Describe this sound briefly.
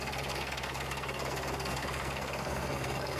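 Beretta T44 drilling rig running as it bores a water well: a steady engine drone with a fast, even rattle from the drilling.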